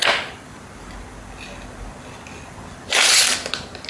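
Paper and cardboard packaging rustling as a phone box is unpacked by hand: a brief rustle just after the start and a louder, longer rustle about three seconds in.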